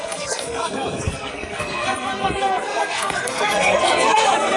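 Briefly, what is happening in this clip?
Several people's voices calling out at once, overlapping in a confused mix.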